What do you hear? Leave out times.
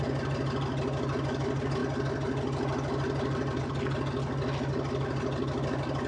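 2001 GMC 3500 pickup's engine idling steadily through its exhaust, warming up after a cold start.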